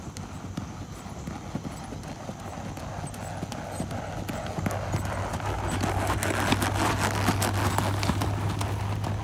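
A ridden horse's hoofbeats on a sand arena. They grow louder as it approaches and are loudest about six to eight seconds in.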